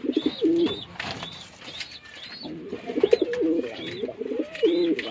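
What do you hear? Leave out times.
Pigeons cooing in low, rolling bursts with short pauses between them.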